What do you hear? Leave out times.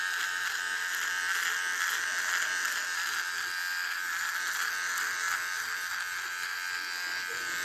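Scissors snipping beard hair in quick, faint clicks.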